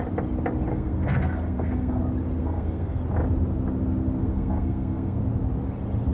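Steady low engine hum, with a few light clicks in the first second and a half.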